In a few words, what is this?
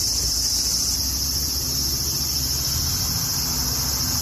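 insects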